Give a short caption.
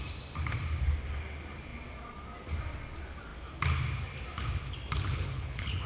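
Basketball bouncing on a hardwood gym floor amid repeated short, high sneaker squeaks and thuds of running feet, ringing in a large hall.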